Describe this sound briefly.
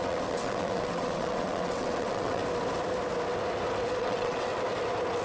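Steam locomotive's whistle blowing two long blasts, each a chord of several tones.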